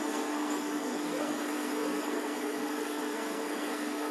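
Colloid mill running steadily as it recirculates a liquid through its return pipe into the steel hopper: a constant motor hum with two held tones over an even hiss.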